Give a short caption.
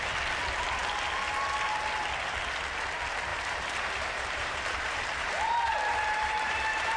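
Audience applauding steadily in a concert hall.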